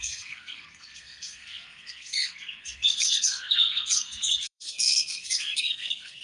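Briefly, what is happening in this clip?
A flock of lovebirds chirping: dense, high-pitched chattering of short shrill calls in rapid bursts.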